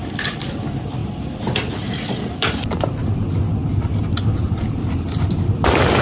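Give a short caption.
Kitchen cooking sounds: a few clicks and knocks of utensils over a low rumble.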